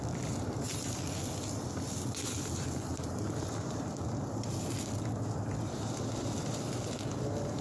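Wood fire burning with a steady low rush and scattered sharp crackles and pops, the loudest about one second and two seconds in.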